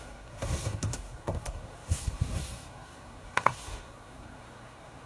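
Laptop keyboard keys typed in short irregular runs, with a sharper pair of taps about three seconds in. The typing then stops.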